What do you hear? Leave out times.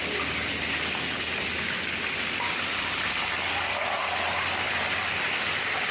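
Pork belly deep-frying in hot oil in a wok, a steady sizzle through the first fry of lechon kawali, with a few light clicks of the metal ladle and spatula as the slab is turned.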